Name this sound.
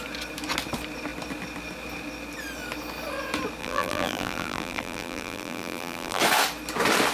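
kitten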